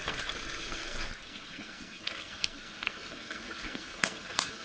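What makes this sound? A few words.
water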